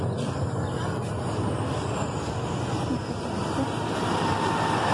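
Steady outdoor city noise, a traffic-like rumble that swells a little toward the end.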